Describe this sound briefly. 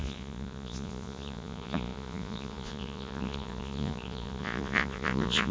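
A hived swarm of honey bees humming in an opened hive box: a steady low drone that holds its pitch.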